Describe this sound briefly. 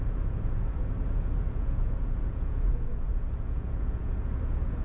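City bus riding along, heard from inside the passenger cabin: a steady low engine and road rumble.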